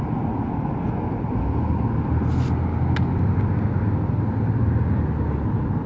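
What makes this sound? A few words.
car engine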